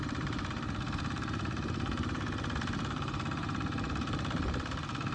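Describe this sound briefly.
Kubota two-wheel walking tractor's single-cylinder diesel engine chugging steadily while it hauls a loaded rice trailer through mud.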